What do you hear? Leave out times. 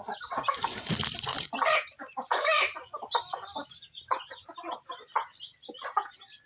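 A flock of chickens clucking as they feed, with many short scattered calls.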